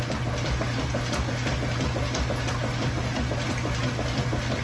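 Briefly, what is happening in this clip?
Kenmore Ultra Fabric Care top-load washer with a KitchenAid Dual Action Agitator running, a steady motor hum under a dense, even clatter of water and mechanism.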